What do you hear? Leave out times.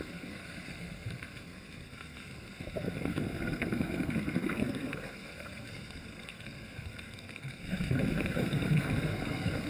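Scuba diver's breathing through a regulator underwater.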